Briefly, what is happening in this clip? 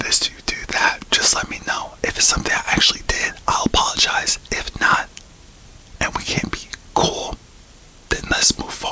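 A man whispering close to the microphone in short phrases with brief pauses, the breathy, hissing speech of ASMR.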